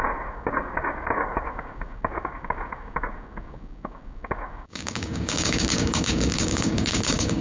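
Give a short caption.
Campfire burning in a metal fire basket, crackling and popping in irregular sharp snaps.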